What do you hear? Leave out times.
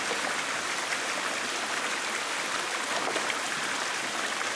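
A small rocky stream rushing over a shallow cascade, a steady hiss of running water.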